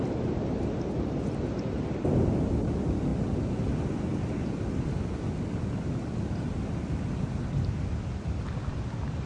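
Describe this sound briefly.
Thunderstorm with steady heavy rain and rolling thunder.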